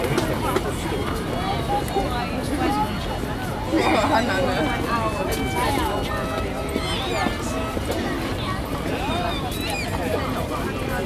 This is the first time I have ever heard a busker on The Blue Bridge. A violinist. Also, bird sounds and many tourists. A hand held recording on a Zoom H2n with no wind shield.
London, UK, 14 June 2017